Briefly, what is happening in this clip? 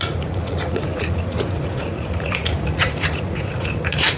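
Close-up eating sounds: a metal spoon clicking and scraping against a cooked mud crab's shell as the crab fat is scooped out, mixed with chewing and mouth smacks.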